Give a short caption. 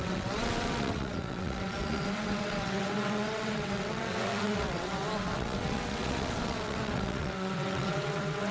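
Storm X3 quadcopter's electric motors and propellers whining, recorded from the onboard camera; the pitch rises and falls repeatedly as the throttle changes.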